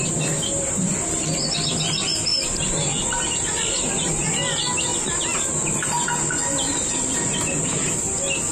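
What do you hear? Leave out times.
Outdoor ambience: a steady high-pitched insect drone, with birds chirping now and then.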